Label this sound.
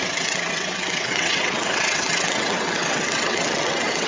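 train horn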